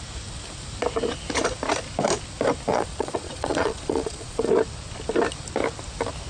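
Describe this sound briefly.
Chicken wings grilling over glowing charcoal on a wire grill.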